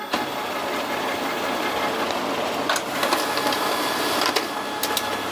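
Pantum M6702DW monochrome laser printer running a copy job, scanning and printing a document: a steady mechanical whir that starts a moment in, with sharp clicks about three and four and a half seconds in.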